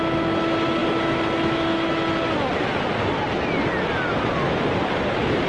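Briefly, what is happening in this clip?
Foam RC plane's motor and propeller, heard from a camera on the plane's nose.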